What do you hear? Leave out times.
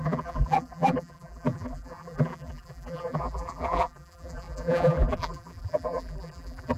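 Underwater handling noise from a freediving spearfisherman's speargun and gear: irregular knocks and bumps over rushing water noise.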